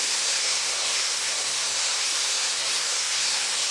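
Nickel Plate Road 765, a 2-8-4 Berkshire steam locomotive, standing with steam venting beside its running gear in a steady hiss.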